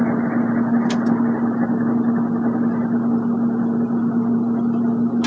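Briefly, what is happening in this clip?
CanArm CP36P industrial ceiling fan running: a steady motor hum under the whoosh of its blades. The whoosh gradually gets lower and quieter as the fan slows.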